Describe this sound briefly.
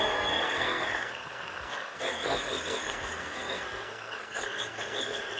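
Reciprocating saw running with a bar clamp fitted in place of its blade, shaking a clamped soda can.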